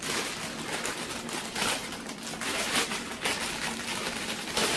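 Clear plastic bag crinkling and rustling as a folded metal light stand is worked out of its wrapping, with a few louder rustles along the way.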